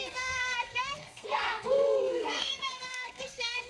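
A group of children shouting and calling out together in high voices, several at once, with footsteps on brick paving as they run.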